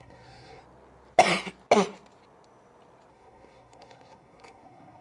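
A man coughing twice in quick succession, the first cough slightly longer, from the smoke of a gravity-bong hit.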